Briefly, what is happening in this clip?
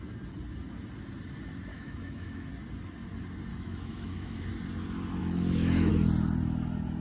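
A car passes along the wet road.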